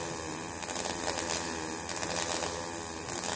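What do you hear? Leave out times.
MAG welding arc crackling steadily while running a vertical-up weld.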